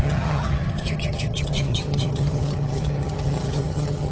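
Mazda RX-8's rotary engine and road noise heard from inside the cabin while driving, a steady low rumble with a faint steady tone. About a second in comes a quick run of short high chirps.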